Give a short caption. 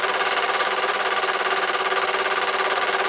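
Cine film projector running steadily, its motor and film mechanism making a constant mechanical whirr.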